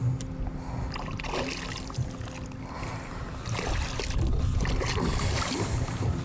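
Hooked freshwater drum (sheepshead) splashing and thrashing at the surface beside a small aluminium boat as it is played in, with water slapping the hull; the splashing starts about three and a half seconds in and gets louder.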